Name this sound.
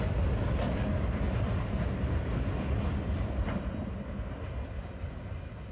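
freight train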